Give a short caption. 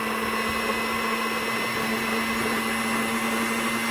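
Two sharp clicks.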